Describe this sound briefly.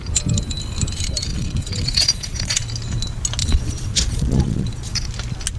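Metal climbing hardware (carabiners, cams and nuts on the rack) clinking and jangling as a trad climber handles and places protection in a granite crack.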